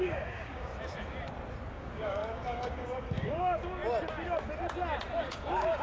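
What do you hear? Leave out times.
Football players shouting to each other during play.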